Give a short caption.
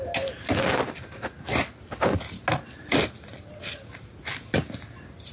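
Garden spade working loose, freshly dug soil.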